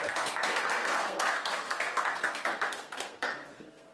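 A small group of people clapping by hand, dying away after about three and a half seconds.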